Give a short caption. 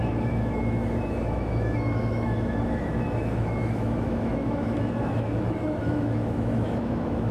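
Steady hum and drone of a stationary E233-series electric train's onboard equipment running while it stands at a platform.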